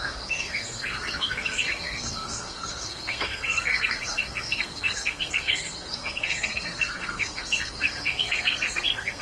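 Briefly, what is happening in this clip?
Many birds chirping and twittering without a break, over a steady high insect trill.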